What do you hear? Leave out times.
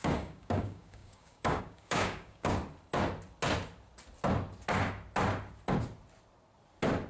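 Hammer blows on the wooden chalkboard frame.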